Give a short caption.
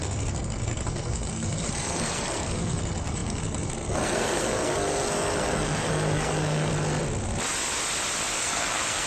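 Top Fuel dragster's supercharged nitromethane V8 running loud and rough at idle.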